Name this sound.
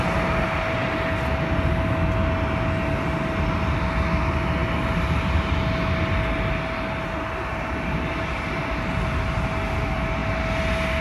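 jet engine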